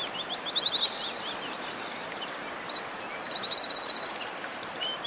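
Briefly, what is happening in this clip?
A chorus of songbirds chirping and singing, with rapid trills and sweeping whistles, over a steady background hiss.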